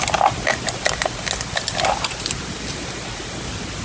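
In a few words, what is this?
silicone cup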